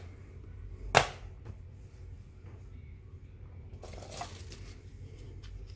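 Two sharp clicks about a second apart, then a brief rustle a few seconds later, over a steady low hum.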